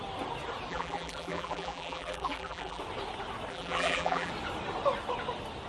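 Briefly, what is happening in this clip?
Chickens clucking now and then.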